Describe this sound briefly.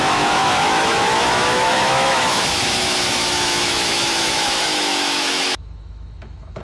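Supercharged 2020 Mustang GT's V8 at full throttle on a chassis dyno, its pitch climbing steadily as it pulls up through the revs.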